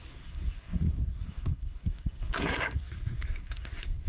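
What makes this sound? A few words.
toy car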